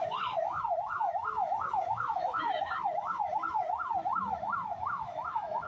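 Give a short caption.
Emergency vehicle siren on a fast yelp.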